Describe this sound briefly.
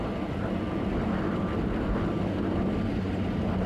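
Large four-wheel-drive tractor's engine running steadily as it drags cage-wheel rollers through a flooded field.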